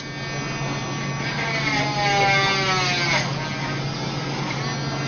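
A small corded handheld rotary tool whirring steadily at a high speed, its pitch shifting between about one and a half and three and a half seconds in as it works on an acorn shell. It is preceded by brief crackling of dry leaves.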